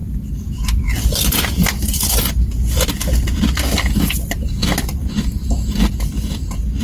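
A person chewing Ballreich's honey butter potato chips close to the microphone: irregular crisp crunches and crackles as the chips break between the teeth.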